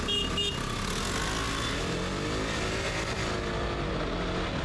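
KTM RC 125 motorcycle riding in city traffic, its single-cylinder engine running, with the engine pitch rising and falling about midway. Two short beeps sound near the start.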